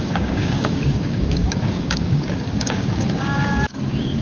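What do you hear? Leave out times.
Instant noodles bubbling in an aluminium camping pot on a portable gas stove, with scattered sharp clicks of chopsticks and a fork knocking against the metal pot.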